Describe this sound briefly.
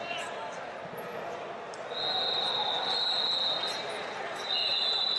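Busy wrestling-hall din: coaches and spectators talking and calling out, with repeated high squeaks of wrestling shoes on the mats.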